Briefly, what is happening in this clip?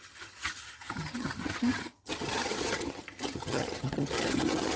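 Corrugated cardboard packing rustling, scraping and crinkling as it is handled and pulled about.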